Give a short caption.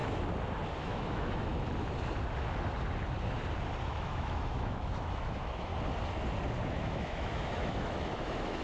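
Sea surf breaking and washing over shoreline rocks in a steady rush, with wind buffeting the microphone and adding a low rumble.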